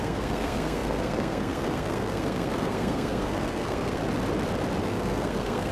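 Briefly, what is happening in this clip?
Zenith STOL CH 750 Super Duty's engine and propeller running at low power in the landing flare, a steady drone mixed with air rushing past the wing-mounted camera.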